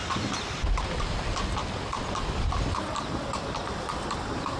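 Hooves of a carriage horse clip-clopping in a steady rhythm, about three strikes a second. There is a brief low rumble about a second in and again near three seconds.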